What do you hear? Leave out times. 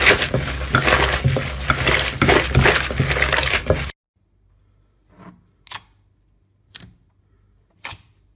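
Hands squeezing and kneading blue foamy slime: a loud, dense crackling and tearing.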